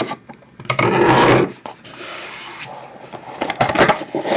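A knife cutting and scraping through the shrink wrap on a cardboard trading-card box, with a louder rasping stroke about a second in. Near the end the loose plastic wrap crackles as it is pulled off.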